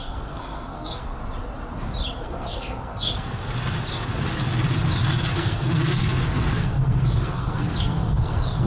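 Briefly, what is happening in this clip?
Garden birds chirping: a steady stream of short, high, quickly repeated chirps.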